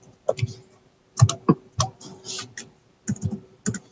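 Typing on a computer keyboard: faint, irregular keystrokes in short clusters.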